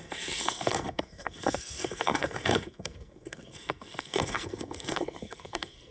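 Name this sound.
food pouch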